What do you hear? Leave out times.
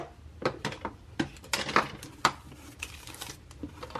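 Dyson Airwrap attachments and storage case handled.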